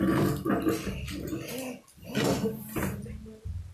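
Plastic Lego pieces being handled and fitted together on a wooden table, with one sharp click about two and a half seconds in.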